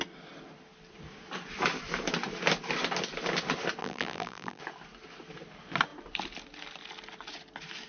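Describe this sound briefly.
Loose potting compost poured into a thin plastic seedling cell tray: a crackling, rustling patter of soil, with a few light knocks from the plastic tray being handled.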